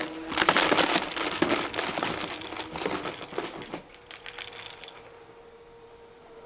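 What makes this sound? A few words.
vacuum cleaner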